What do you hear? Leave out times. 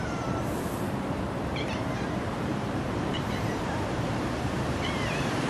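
Cats meowing several times.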